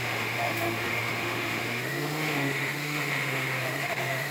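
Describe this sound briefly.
Countertop blender pureeing chunks of fresh peach.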